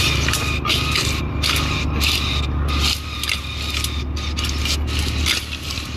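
Dry leaf litter and brush crunching and crackling in irregular sharp strokes, about two a second, over a steady low hum.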